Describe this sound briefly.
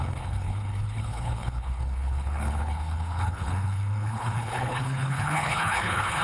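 Onboard sound of a TKM Extreme kart's 100cc two-stroke engine.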